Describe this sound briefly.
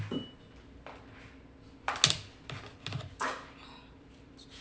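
Tarot cards and a deck being handled and set down on a tabletop: a handful of irregular taps and thumps with short quiet gaps between them.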